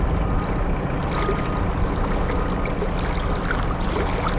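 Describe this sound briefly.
Narrowboat engine running steadily.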